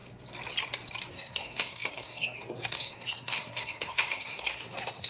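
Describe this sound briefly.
Wooden nunchaku being twirled in continuous figure eights.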